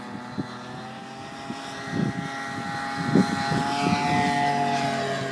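Engine and propeller of a radio-controlled scale Sopwith biplane making a low flypast. The steady droning tone swells to its loudest about three and a half to four and a half seconds in, drops slightly in pitch as the plane passes, then fades. A few low thumps sound underneath.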